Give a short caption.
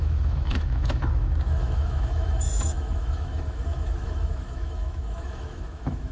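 Steady low rumble of wheels rolling over asphalt under a low-mounted action camera, with wind on the microphone and scattered small knocks from bumps in the road surface.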